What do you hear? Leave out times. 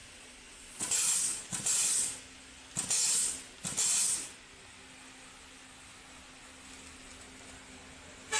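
Pneumatic wire-stripping and terminal-crimping machine cycling: about ten short, sudden hisses of air, mostly in pairs, two of them with a whistling tone, over a steady low hum.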